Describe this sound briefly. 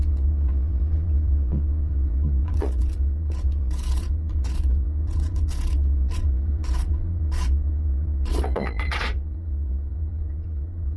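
Metal clinks and clicks of a wrench working the nut on the back of the alternator's mounting bolt.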